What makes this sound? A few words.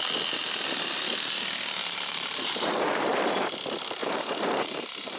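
leaf blower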